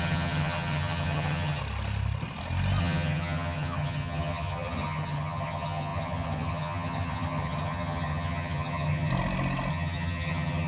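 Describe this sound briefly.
Massey Ferguson 240 tractor's three-cylinder diesel engine running under heavy load while pulling a trolley piled with sugarcane, its note rising and falling.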